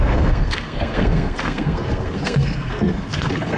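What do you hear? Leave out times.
Two paddlers driving a C2 marathon racing canoe.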